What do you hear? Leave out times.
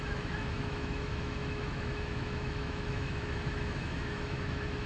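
Fire truck engines running steadily, a droning hum held over a low rumble.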